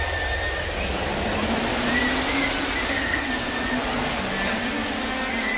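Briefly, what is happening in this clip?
Deep, steady bass rumble from a concert sound system, with a thin high tone and a wavering low tone drifting over it: the cinematic drone that opens a live DJ set's intro.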